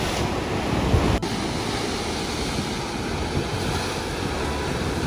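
Ocean surf washing steadily at a coastal blowhole, with wind rumbling on the microphone.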